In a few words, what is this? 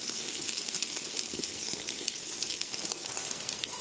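deep frying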